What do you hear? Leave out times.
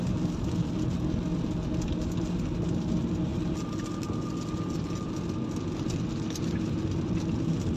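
Car cabin on a wet highway.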